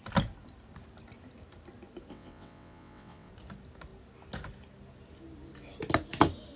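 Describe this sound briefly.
Scattered sharp clicks and snaps from scissors cutting the rubber skin of frozen water balloons and the skin being pulled off the ice balls.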